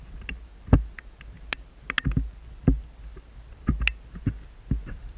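Irregular thumps and sharp clicks, roughly one or two a second, from a handheld camera being carried and moved, over a steady low wind rumble on the microphone.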